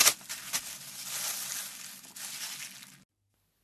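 Plastic bag crinkling as cooked rice is shaken and squeezed inside it. A few sharp crackles come right at the start, then softer rustling that stops abruptly about three seconds in.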